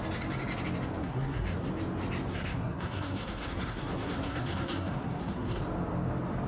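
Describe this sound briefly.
Steady rasping noise of a machine running nearby, with a fine fast pulsing over a low hum.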